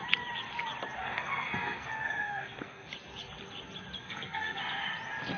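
Roosters crowing, one drawn-out crow after another.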